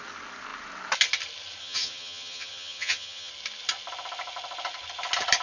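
A metal skimmer ladle clicks and scrapes against the pot and the rice as cooked basmati rice is spooned in, a few separate clicks with a quick cluster near the end, over a faint steady hiss. A faint mechanical hum joins about four seconds in.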